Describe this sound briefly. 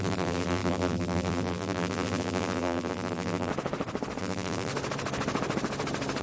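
Helicopter in flight heard from inside the cabin: a fast, steady rotor chop over a constant engine drone.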